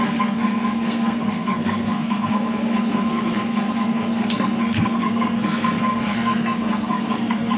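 Steady low electrical hum with a faint higher tone. A few small clicks about four and a half seconds in come from fingers working rice on a plate.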